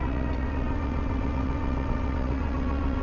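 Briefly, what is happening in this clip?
Tow truck engine running steadily with its PTO engaged for the hydraulics, with a steady hydraulic whine over the low engine drone.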